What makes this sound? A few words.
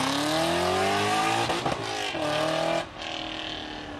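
car engine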